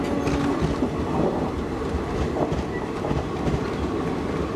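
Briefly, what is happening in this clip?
Passenger coaches of an Indian Railways train rolling past: a continuous loud rumble of steel wheels on the rails, with a clickety-clack as the wheels cross the rail joints.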